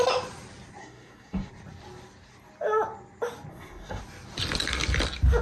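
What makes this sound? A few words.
handling noise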